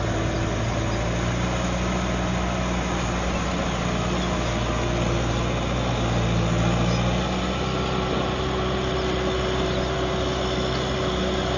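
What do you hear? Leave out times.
Kubota M6040SU tractor's diesel engine running steadily under load as it works through paddy mud.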